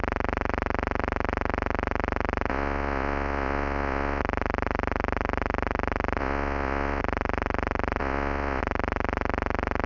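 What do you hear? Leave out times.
A steady, unchanging electrical buzz with many evenly spaced overtones, pulsing faintly and regularly.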